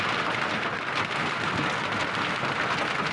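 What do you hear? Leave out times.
Hailstorm with heavy rain: rain and hailstones falling steadily on wet soil, leaves and a ploughed field, a dense unbroken hiss of countless small hits.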